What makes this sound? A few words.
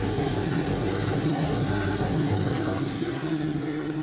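microwave oven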